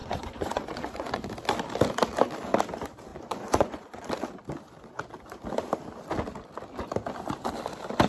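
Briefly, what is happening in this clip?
Toy packaging being handled and pulled open: a cardboard box and a clear plastic tray crinkling and crackling, with many small irregular clicks and knocks and a few sharper ones.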